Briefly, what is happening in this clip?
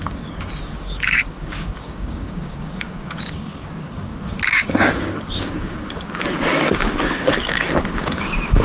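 Footsteps of a person walking through dry grass and over rocky ground, a steady run of small crackles and scuffs.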